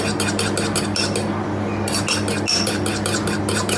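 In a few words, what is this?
fork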